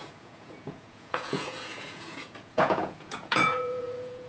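Kitchen handling sounds: a knife scrapes minced onion off a wooden cutting board, utensils clatter as they are set down, then a dish is knocked with a sharp clink that rings on at one pitch for over a second.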